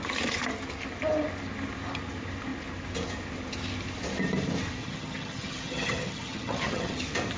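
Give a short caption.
Hand mixing coconut milk in a metal rice-cooker pot.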